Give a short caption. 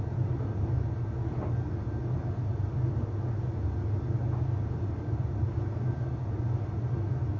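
Arçelik 3886KT heat-pump tumble dryer running, with its inverter-driven drum turning and laundry tumbling.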